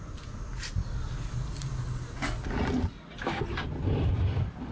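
Camera handling noise: a steady low rumble, then a cluster of knocks and rubbing as the camera is picked up and set down, ending in a sharp click.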